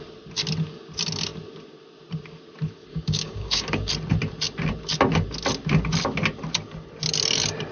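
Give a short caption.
Hand tools working on a boat's battery cable connections: irregular sharp metal clicks and rattles.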